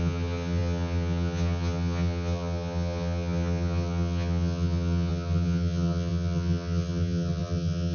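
Steady low rumble of a bus's engine and road noise, heard from inside the cabin while it travels along the motorway, with a few light clicks in the first half.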